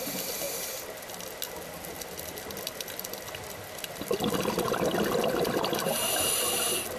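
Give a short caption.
Scuba diver breathing through a regulator underwater.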